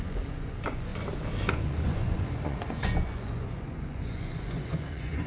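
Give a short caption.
Light clicks and clinks as a powered speaker's amplifier board and its metal mounting plate are handled: a handful of separate taps.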